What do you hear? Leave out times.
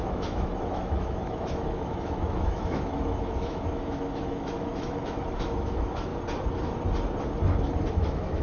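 A JR East E231-500 series electric commuter train running between stations, heard from inside the car: steady humming tones from the traction motors over a low rumble of the wheels, with frequent clicks and knocks as the wheels pass rail joints.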